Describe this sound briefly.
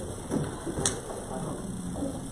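A congregation getting up from their seats.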